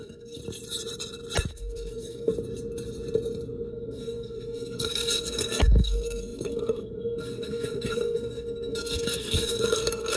Sound effects > Other
Breaking small styrofoam pieces. My cat HATES it. LOL Recorded on iPhone 16e. Placed it inside a small cookie jar with no lid for a bit of natural reverb.
Annoying, Funny, Random, Styrofoam, Sueaks